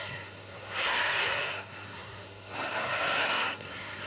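A woman breathing hard from exertion while holding a side plank: two long, forceful breaths about two seconds apart.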